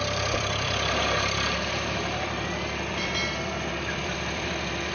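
Eicher 551 tractor's diesel engine running steadily.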